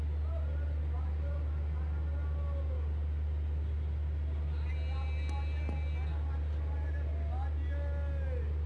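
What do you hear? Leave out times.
A steady, loud low rumble runs throughout.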